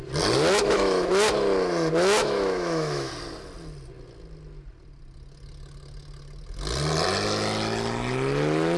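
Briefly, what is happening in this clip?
Porsche 996.2's 3.6-litre flat-six with an aftermarket Kreissieg exhaust, very loud. It is revved in quick blips while stationary, with sharp pops between the blips. After a short lull it pulls away and rises in pitch through two upshifts.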